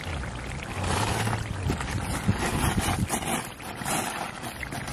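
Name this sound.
frying pan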